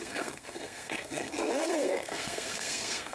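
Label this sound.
zipper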